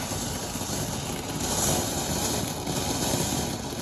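Ground fountain firework spraying sparks with a steady rushing hiss, which swells slightly about two seconds in; a single sharp pop at the very start.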